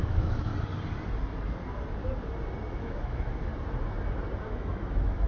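Busy city street ambience: steady road traffic noise with a heavy low rumble.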